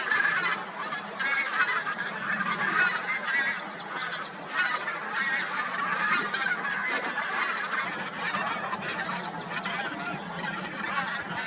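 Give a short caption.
Geese honking.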